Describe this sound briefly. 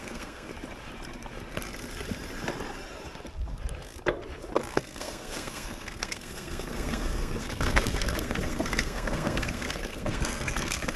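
Enduro e-bike descending a rough trail: tyres crunching over the ground and the bike rattling and knocking over bumps, with wind rumbling on the microphone.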